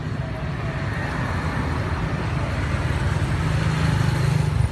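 Steady rumble of a passing motor vehicle, growing louder toward the end.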